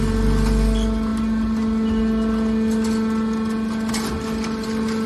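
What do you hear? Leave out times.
Hydraulic scrap metal baler running: its hydraulic pump hums steadily while the ram pushes a compressed bale of scrap out of the chamber.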